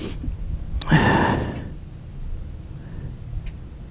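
A man's heavy breath out, about half a second long, about a second in, just after a sharp click, with a shorter breath at the start.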